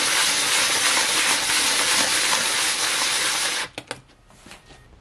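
A cast silicon-bronze plaque rubbed back and forth by hand on a sheet of sandpaper: a steady, scratchy rasping as the raised lettering and border are sanded flat down to bare metal. It stops about three and a half seconds in, followed by a couple of light knocks.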